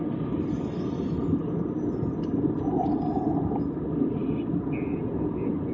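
Steady cabin noise inside an Airbus A320-family jet airliner at cruise: a continuous low rumble of engines and airflow, even throughout.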